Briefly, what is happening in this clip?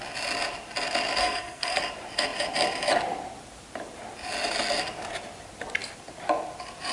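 A marking knife scoring a line into a wooden board, drawn along another board's edge in repeated scratchy strokes that come in several bursts with short pauses between them.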